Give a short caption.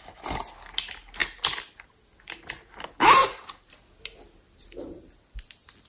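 Close-up handling of a zippered plastic case and small glass nail-polish bottles.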